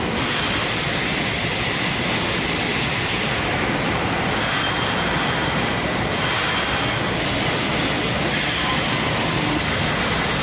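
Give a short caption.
Welded steel pipe mill running: a loud steady industrial din from the strip accumulator and forming roll stands, with a thin steady high whine, the noise shifting abruptly several times.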